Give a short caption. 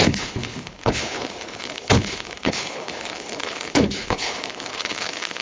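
Multi-shot consumer fireworks firing shot after shot overhead.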